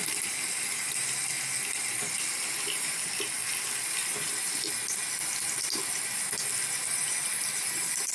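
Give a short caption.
Water running quietly from a tap, with many small drips and splashes scattered through it, while a pet alligator is washed.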